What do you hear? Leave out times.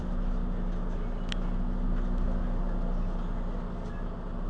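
Mercedes-Benz Citaro C2 city bus idling at a stop: a steady engine hum over a low rumble.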